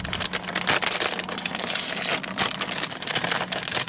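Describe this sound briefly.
Rapid, dense crackling and rustling, as of something being handled close to the microphone.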